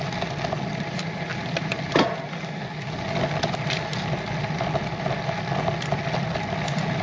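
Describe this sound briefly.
Steady rolling noise of a road bike climbing slowly on a rough country lane: tyre roar and wind on a bike-mounted camera, with scattered small ticks from the tyres on grit.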